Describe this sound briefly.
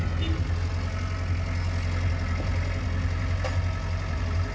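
A heavy construction machine's diesel engine running steadily with a low, even drone.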